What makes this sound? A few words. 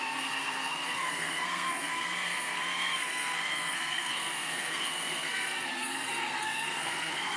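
kitchen machine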